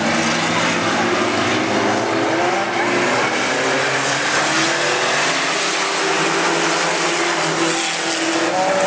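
A pack of mini pickup race trucks running hard around an oval track, several engines going at once, their pitch rising and falling as they accelerate and pass.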